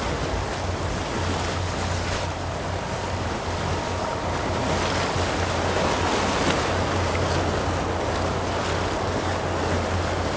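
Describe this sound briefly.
Wind buffeting the microphone over the steady wash of waves and surf at an ocean inlet, with a heavy low rumble and brief surges now and then.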